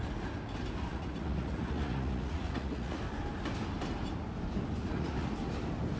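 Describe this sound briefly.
Double-stack container well cars of a freight train rolling past: a steady rumble of steel wheels on rail, with clicks as the wheels cross rail joints.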